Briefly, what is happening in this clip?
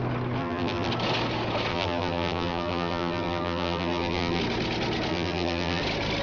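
International crawler dozer's engine working under load while pushing and crushing scrap cars.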